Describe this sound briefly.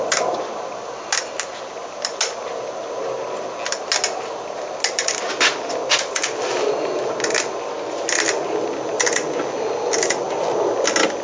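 Kitchen scissors snipping through a flounder's soft fin along the edge of the fish.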